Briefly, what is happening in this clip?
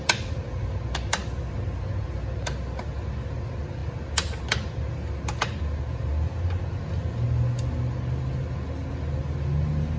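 Scattered sharp metallic clicks and taps from a socket and dial torque wrench being fitted to and tightened on the valve-body bolts of a TH350 automatic transmission, bolt by bolt.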